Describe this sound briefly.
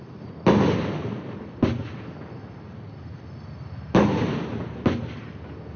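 Black Cat 'Tiger Tails' fireworks cake firing.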